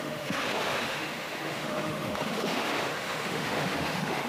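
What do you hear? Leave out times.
Small waves washing onto a sandy beach.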